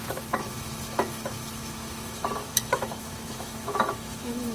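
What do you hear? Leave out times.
Food sizzling in a pan under a steady low hum.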